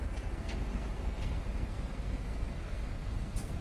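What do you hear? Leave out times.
Hino RK8 bus diesel engine running as the bus pulls away and moves slowly past.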